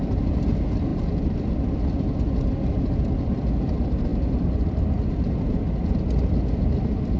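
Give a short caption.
A car driving at steady speed, heard from inside the cabin: an even low rumble of tyres and engine.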